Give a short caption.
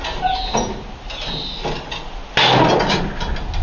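Heavy metal parts of an old Elmira wood cookstove clanking, knocking and scraping as they are handled and fitted together: an irregular run of knocks.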